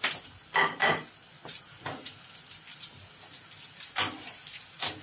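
Kitchen utensils and pans being handled: about six separate sharp knocks and clinks, the loudest two close together about half a second in.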